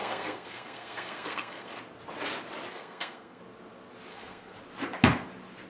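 Handling of a hardback book and loose papers on a carpeted floor: several short rustling, shuffling strokes, then one sharp thump about five seconds in, the loudest sound.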